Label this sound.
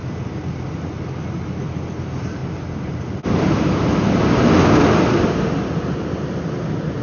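wind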